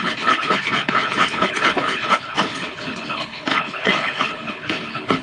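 Spatula stirring and scraping thick maja blanca batter (coconut milk and cornstarch) in a wok, with a rough, rhythmic scrape and a few sharp knocks of the spatula against the pan.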